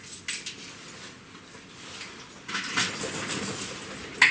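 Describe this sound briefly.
Hard kitchenware clinking and clattering in irregular bursts of short knocks.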